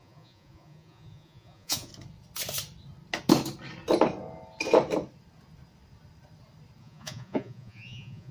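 Spring-loaded desoldering pump snapping and clicking while solder is sucked off the leads of an old filter capacitor on a CRT TV circuit board: about six sharp snaps between one and a half and four and a half seconds in, then two lighter clicks near the end.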